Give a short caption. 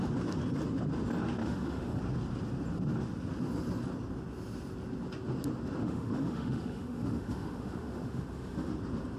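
Rail noise inside the passenger car of a Korail Line 1 rheostat-controlled electric multiple unit running at speed: steady wheel-on-rail rumble with the clickety-clack of wheels over rail joints.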